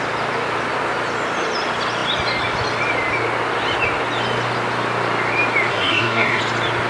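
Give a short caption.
Outdoor ambience: small birds chirping and singing in short scattered phrases throughout, over a steady background noise and a low hum.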